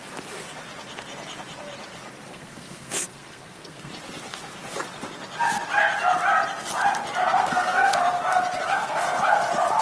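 Dogs barking rapidly and repeatedly, starting a little past halfway and keeping on. Before that only faint outdoor background with a brief knock.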